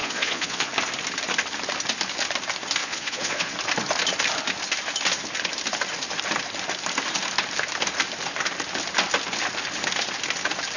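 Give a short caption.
Hail mixed with rain pelting a balcony deck and patio furniture: a dense, steady clatter of countless small impacts.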